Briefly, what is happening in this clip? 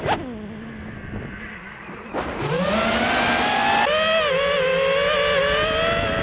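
FPV quadcopter's electric motors whining.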